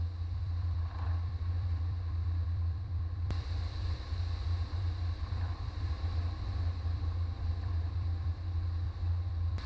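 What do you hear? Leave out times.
Steady heavy wind rush on a wing-mounted microphone over the low drone of a Flight Design CT2K's engine and propeller at landing power. The sound stays level throughout, with a few faint sharp ticks.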